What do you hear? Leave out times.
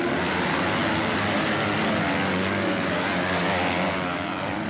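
A pack of motocross bikes racing, their engines loud and continuous, revving up and down as the riders accelerate and shift.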